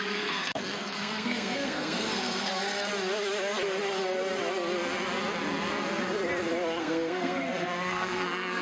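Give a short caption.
Several small two-stroke motocross bikes racing, their engines revving up and down continuously as the riders accelerate and shift around the dirt track.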